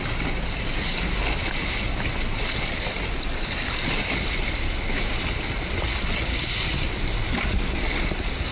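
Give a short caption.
Steady low rumble and hiss of wind and sea water around a boat at sea, with a few faint knocks.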